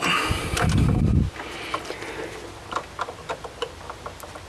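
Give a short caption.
Scattered small clicks and ticks of a screwdriver and wire being worked as the red hot wire is fastened and tightened into the GFCI breaker's terminal.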